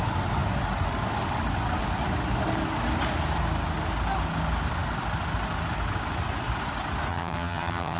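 Steady city street noise: passing traffic running on as an even hum and hiss.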